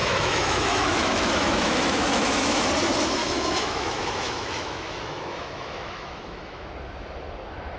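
Jet airliner passing low overhead, its engine noise sweeping down and back up in pitch and fading over the second half.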